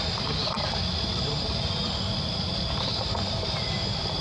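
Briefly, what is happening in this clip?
Forest insects buzzing in a steady high drone.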